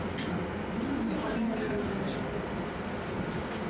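Glass gondola car riding down its rail track over the Globe arena's dome: a steady low rumble with a few sharp clicks.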